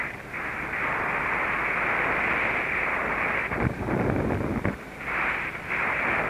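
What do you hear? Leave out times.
Muffled rush of a go-kart at speed heard from onboard, engine and wind noise together, dipping briefly a few times.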